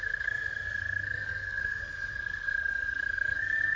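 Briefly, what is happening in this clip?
A chorus of pond frogs trilling.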